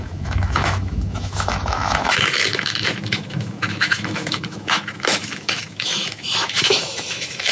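Small white cardboard box being handled and opened by hand: irregular rustling and tearing of the card and its flaps, with a few sharp snaps about two, five and five and a half seconds in.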